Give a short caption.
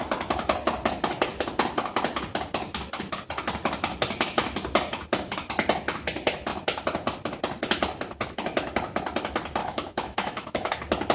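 Manual chest percussion: a therapist's cupped hands clapping rapidly and evenly on a patient's bare back to loosen mucus in the lungs.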